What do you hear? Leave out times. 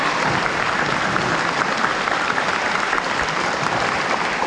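A large crowd applauding.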